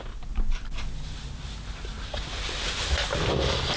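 Close handling noise as an arm reaches past the camera: a low rumble with scattered light clicks, a sharper click a little after three seconds and a dull knock just after it.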